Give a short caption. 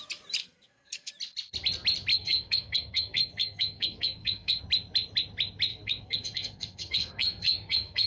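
Prenjak lumut songbird calling.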